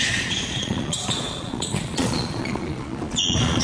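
Basketball bouncing on a hardwood gym floor during a pickup game, with short high-pitched sneaker squeaks in between.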